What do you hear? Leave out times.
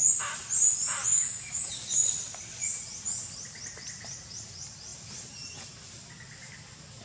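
Wild birds calling.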